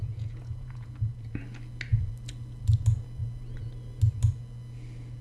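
Computer mouse clicks: a scattered series of short, sharp clicks as menu items are picked, over a low steady hum.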